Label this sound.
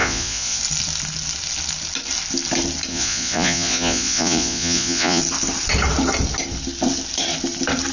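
frying onions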